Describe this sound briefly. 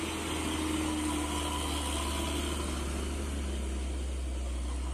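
Heavy truck's diesel engine running close by.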